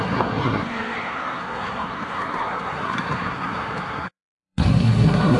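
Steady outdoor traffic noise, its low rumble thinning about half a second in. It cuts out to a brief silence near the end, then gives way to louder room tone with a faint high whine.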